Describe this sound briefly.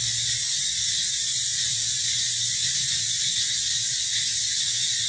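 Steady, unbroken high-pitched chorus of insects, over a weak low rumble.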